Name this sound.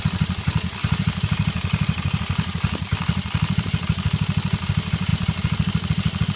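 scooter engine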